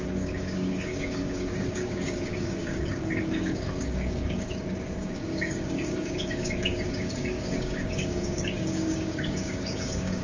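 Reef aquarium water trickling and dripping as it circulates, with scattered small splashes over a steady low hum.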